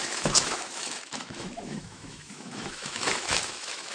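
Clear plastic wrapping pulled off a large cardboard game box, crinkling with several sharp crackles, the loudest about half a second in.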